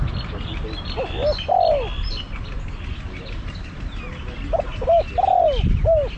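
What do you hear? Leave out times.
Spotted dove cooing.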